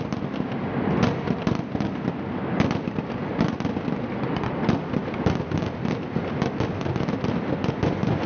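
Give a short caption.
Aerial fireworks display: shells bursting in a rapid, unbroken stream of sharp bangs over a steady wash of noise.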